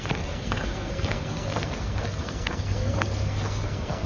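Footsteps on brick paving at a walking pace, about two a second, over a low steady hum.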